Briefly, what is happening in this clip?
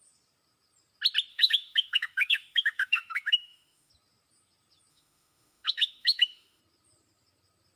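Caged decoy bulbul ('dok taeng' type) singing.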